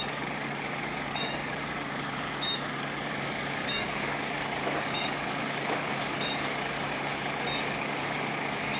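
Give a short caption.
Parked fire engines' engines idling steadily.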